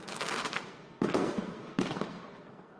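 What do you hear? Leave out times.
Aerial fireworks display.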